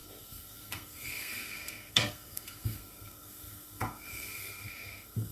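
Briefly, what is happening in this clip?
Kitchen handling sounds: scattered knocks and clinks of a frying pan and utensils.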